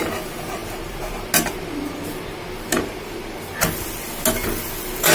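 A cooking utensil tapping sharply on a nonstick frying pan about five times, spread out, the last near the end the loudest, as a pancake is turned over.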